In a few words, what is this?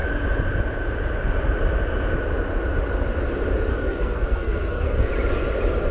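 jet engine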